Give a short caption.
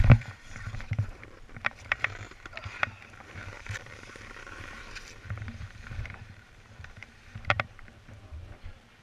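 Snowboard sliding and scraping over packed, groomed snow, with wind rumbling on the camera microphone and scattered knocks from the board and bindings.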